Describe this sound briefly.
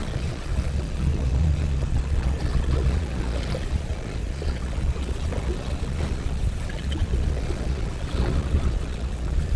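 Steady wind noise on the microphone over the wash of a calm sea against rocks.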